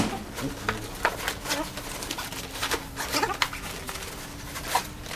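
Fabric rustling and light knocks as a soft bag is pushed and squeezed into an aluminium motorcycle pannier that it doesn't quite fit, with a louder rush of rustling at the start and scattered small clicks after.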